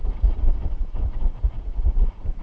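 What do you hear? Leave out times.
Mountain bike ridden fast over a rough dirt and grass trail, heard from a camera on the rider: a continuous low jolting and wind buffeting on the microphone, with many quick knocks from bumps.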